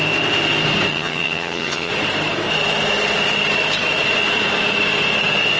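LS compact tractor's diesel engine running steadily under load while its front loader pushes snow, with a steady high whine over the engine.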